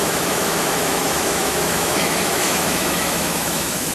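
Steady mechanical noise of a forklift mast assembly workshop floor, with a low hum and no distinct impacts.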